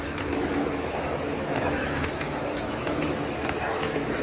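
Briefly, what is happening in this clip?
Vacuum cleaner running steadily as its floor brush is pushed over stair steps and floor tile, with scattered sharp clicks throughout.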